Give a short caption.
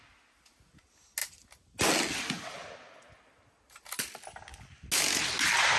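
Rifle shots with long echoing tails.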